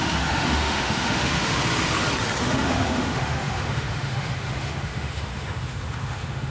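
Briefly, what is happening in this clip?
A motor vehicle passing along the street.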